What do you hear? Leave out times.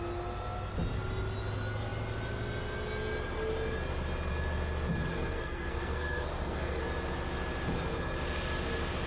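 International HX620 dump truck's diesel engine held at raised revs on cruise to drive the PTO hydraulic pump while the dump body is being lifted.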